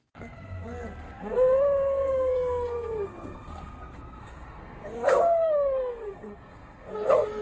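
Beagle howling: three long howls, each sliding down in pitch, about one and a half seconds in, halfway through and near the end, with a faint steady high tone rising slowly behind them.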